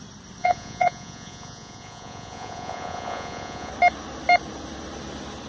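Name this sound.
metal detector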